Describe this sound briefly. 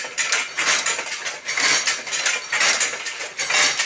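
Maina automatic handloom weaving, its wooden and metal parts making a steady rattling clatter.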